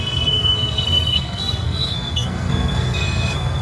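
Steady rumble of street traffic, with a thin, steady high-pitched whine over it.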